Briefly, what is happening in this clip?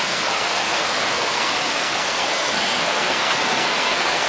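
Mountain creek rushing over rocks and boulders, a steady rush of water that grows gradually louder.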